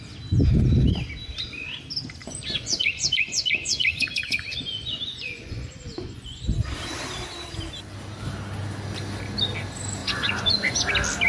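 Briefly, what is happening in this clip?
Small birds chirping and twittering in quick repeated trills.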